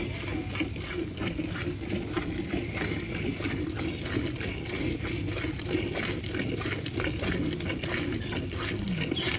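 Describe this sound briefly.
Cow being hand-milked: repeated squirts of milk hitting a partly filled steel bucket, one after another in a steady rhythm.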